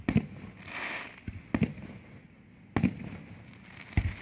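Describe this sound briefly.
Aerial fireworks shells bursting overhead.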